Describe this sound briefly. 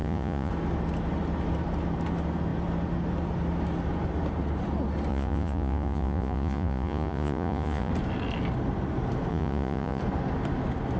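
Motorhome driving at road speed, heard from inside the cab: a steady engine hum over tyre and road noise, its pitch dipping and rising a little, with a few light rattles from the cab.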